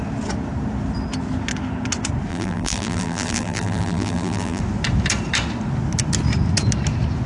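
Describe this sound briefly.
Wera Koloss double-pawl ratchet clicking as bolts are turned.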